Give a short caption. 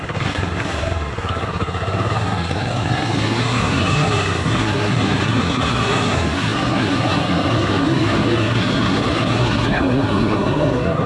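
Motorcycle running steadily on the move, with a steady rush of wind over the microphone.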